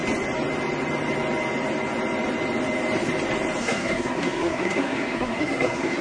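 Walking-pad treadmill running at a steady speed: a constant motor hum with a fixed whine over the belt's even rumble.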